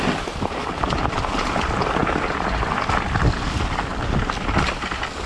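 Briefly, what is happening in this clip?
Mountain bike tyres rolling fast through a thick layer of dry fallen leaves on a dirt trail: a continuous crunching rustle, with scattered clicks and knocks from the bike over the ground.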